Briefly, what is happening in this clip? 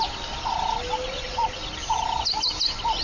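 Wild bird chorus.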